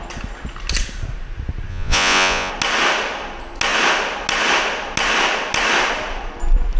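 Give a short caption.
About ten pistol shots from a Glock 41 in .45 ACP, fired in quick pairs and strings with a short pause after the fourth shot. Each shot rings on in a long echo off the concrete walls of the indoor range.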